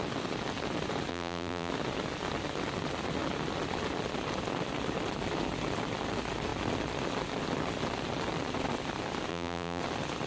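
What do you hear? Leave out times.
Heavy rain falling.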